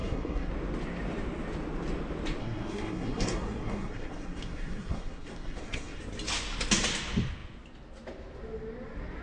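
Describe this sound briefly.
A scooter rolling over rough paving: a rumble of wheels and frame vibration.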